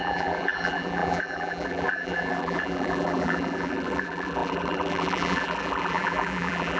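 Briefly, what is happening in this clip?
Diesel-led freight train approaching and passing, growing steadily louder.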